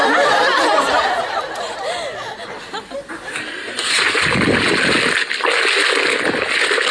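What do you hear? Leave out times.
Hands squeezing and kneading a soapy cloth in a metal basin of water, with wet sloshing and squelching.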